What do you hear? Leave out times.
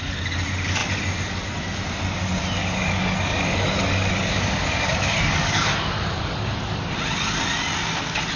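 A vehicle engine running steadily outdoors, with short bird chirps now and then over it.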